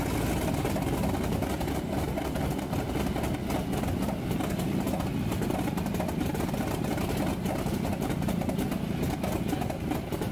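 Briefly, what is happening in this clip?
Wright R-1820 Cyclone 9 nine-cylinder radial engine running on a test stand, turning its propeller.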